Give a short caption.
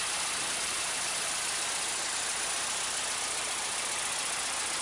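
1916 Dodge Brothers four-cylinder engine idling steadily, on its first run after at least six years in storage.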